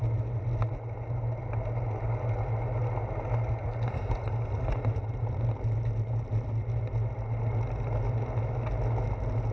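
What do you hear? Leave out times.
Steady low rumble of wind and road vibration picked up by a handlebar-mounted GoPro Hero 4 on a moving bicycle, with a few faint clicks scattered through it.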